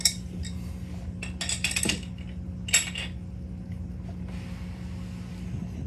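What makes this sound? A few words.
wrench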